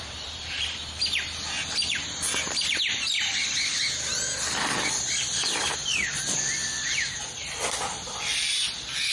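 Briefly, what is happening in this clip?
Parrots calling.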